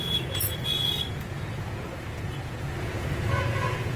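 Road traffic: a steady low rumble of passing vehicles, with a short horn toot about three and a half seconds in.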